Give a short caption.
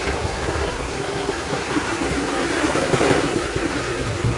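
Small sea waves breaking and washing up a sandy shore, with wind rumbling on the microphone.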